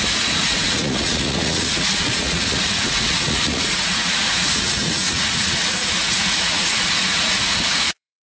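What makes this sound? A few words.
steam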